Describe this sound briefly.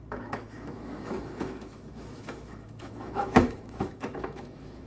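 Hard-drive trays being slid into the drive bays of a Synology DS918+ NAS: scattered light plastic clicks and knocks as the caddies are pushed in.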